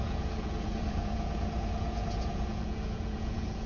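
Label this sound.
bus engine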